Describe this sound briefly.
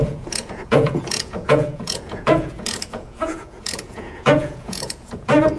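Hand ratchet with a 28 mm socket clicking through a run of short swings as it unscrews the plastic cap of a Ram 6.7 Cummins rear fuel filter housing.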